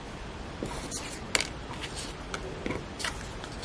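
Light clicks and rustles of card toppers being picked up and set down on a card front: a handful of small taps, the loudest about one and a half seconds in.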